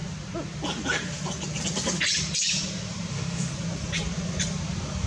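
Outdoor ambience: scattered short high chirps and calls over a steady low hum.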